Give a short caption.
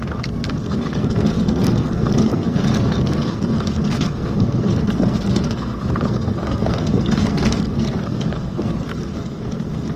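Car driving on a rough, potholed dirt road, heard from inside the cabin.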